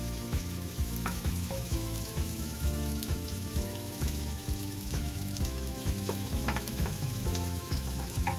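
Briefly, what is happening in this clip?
Chopped garlic and sliced onion sizzling in hot oil in a nonstick pot while being stirred with a wooden spoon.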